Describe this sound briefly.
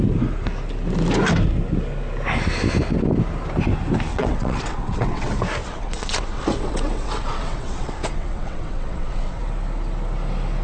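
Bumps, knocks and rustling as a person clambers from the rear seat over into the front seat of a 2-door Jeep Wrangler.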